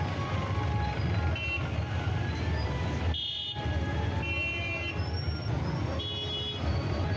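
Vehicle engines running in a slow-moving street procession of jeeps and motorcycles, with short high horn toots, three of them in the second half.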